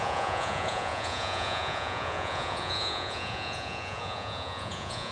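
Basketball game in a gym: a ball bouncing on the court amid a steady echoing hubbub of players' and spectators' voices.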